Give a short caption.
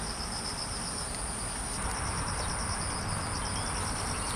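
Outdoor summer ambience.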